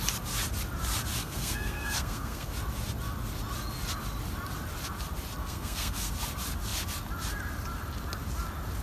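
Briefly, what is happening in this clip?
A hand stroking a cat's fur close to the microphone, making a scratchy rustling with many small clicks over a steady low rumble. Short bird calls sound now and then in the background.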